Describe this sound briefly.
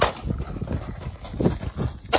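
Competition handgun fire through a stage run: shots mostly in quick pairs and short strings, broken by pauses between positions.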